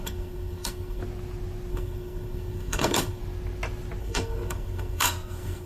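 Epson inkjet printer running its print head cleaning cycle: the print head carriage shifts along its rail with a scattering of sharp mechanical clicks and knocks, a quick cluster about three seconds in and the loudest just after five seconds, over a faint steady hum.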